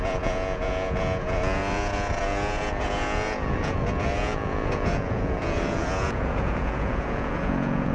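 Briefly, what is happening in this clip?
110cc pit bike's single-cylinder four-stroke engine running hard, its pitch rising and falling repeatedly as the throttle is worked, with heavy wind rumble on the helmet microphone.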